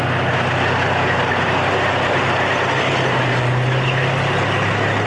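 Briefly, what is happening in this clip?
A heavy engine running steadily and loud.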